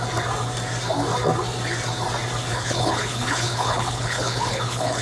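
Steady scraping of a small metal Genesis-style atomizer part being rubbed in circles on a flat grinding wheel, sanding material off so its air hole will line up. A steady low hum runs underneath.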